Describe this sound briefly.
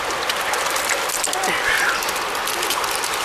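Steady rush of river water, with small splashes and a scatter of quick ticks as a wet dog climbs out of the river onto flat rock.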